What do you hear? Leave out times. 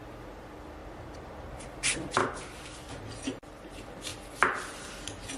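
Knife chopping on a cutting board. A few scattered cuts come first.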